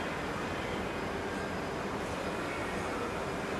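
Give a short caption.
Steady machine noise and hall din from a CNC router running at a trade show, an even rumble with a faint high steady tone over it.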